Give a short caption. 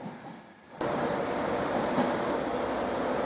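Coaches of an InterCity 225 express rolling past along the platform, wheels rumbling on the rails with faint squeals.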